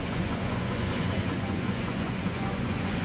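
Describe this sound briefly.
Several tractor engines running and idling together in a steady low drone, with people's voices over them.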